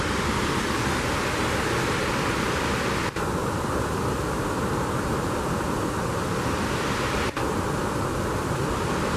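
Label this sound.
waterfall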